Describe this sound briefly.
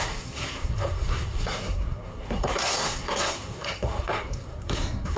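Intermittent clicks, light clinks and rustling from hands handling PC-build hardware.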